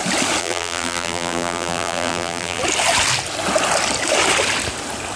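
Small waves washing over a pebble beach: a steady wash of water on shingle that swells twice, about three and four and a half seconds in.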